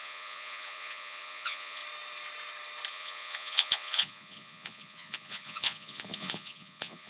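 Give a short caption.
Plywood box pieces being handled and set down on a workbench, giving scattered sharp knocks and clicks over a faint steady hiss.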